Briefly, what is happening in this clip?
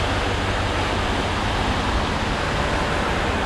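Wind buffeting the microphone over the wash of surf.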